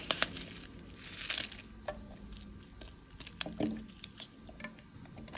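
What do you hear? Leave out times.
Red onion being sliced with a kitchen knife, the blade crunching through the layers in several short spells of crisp crackling, with wedges dropping into a steel mixer jar.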